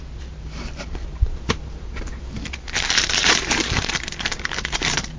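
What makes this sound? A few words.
foil wrapper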